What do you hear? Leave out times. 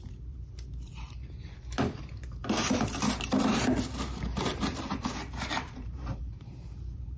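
Mouthfuls of freezer frost grown from humidifier moisture, bitten and chewed with crisp crunches.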